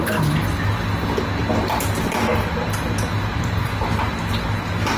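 Raw chicken offal being handled in a plastic colander at a kitchen sink: soft squishes and light clicks, with one sharper click about two seconds in. A steady low hum runs underneath.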